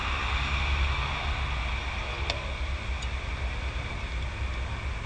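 Steady wind rumble and hiss on the microphone, with one sharp pop about two seconds in as a pitched baseball smacks into the catcher's mitt.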